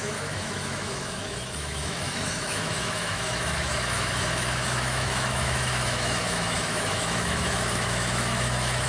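Engine of an odong-odong tourist mini train running as it drives slowly toward the listener, its low drone growing louder from about two seconds in.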